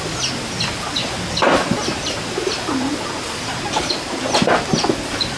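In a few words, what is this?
chick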